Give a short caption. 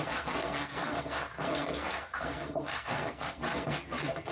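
A carrot rasped up and down the coarse side of a metal box grater into a plastic bowl.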